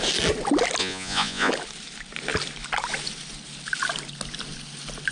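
Light water sloshing at the shoreline, with irregular rustles and small knocks from movement in the bank grass.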